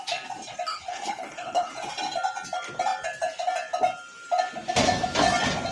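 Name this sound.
cowbell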